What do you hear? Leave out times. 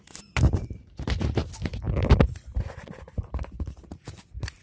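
Scratching, scraping and clicking as a kitten paws and bats at a stick on a concrete step.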